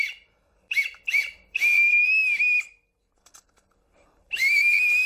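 Two small plastic toy whistles from a pack of whistle candy blown together, giving a shrill steady tone. A blast that stops just after the start, two short toots, a longer blast about two seconds in, a pause, then another long blast starting near the end.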